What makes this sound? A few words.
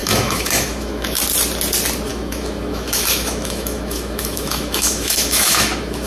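wrapping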